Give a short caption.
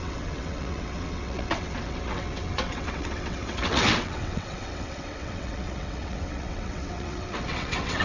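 Kubota U35 mini excavator's diesel engine running steadily under load as it climbs steel loading ramps onto a truck bed.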